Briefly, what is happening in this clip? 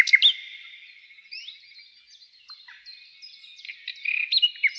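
Songbirds singing.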